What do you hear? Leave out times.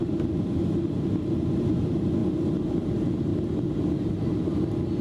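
Steady cabin drone of a Ryanair Boeing 737 in flight shortly after takeoff: jet engine and airflow noise heard from inside the cabin. It is loud and deep, and it holds unchanged throughout.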